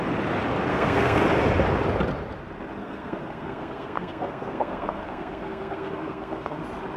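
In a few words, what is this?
pickup truck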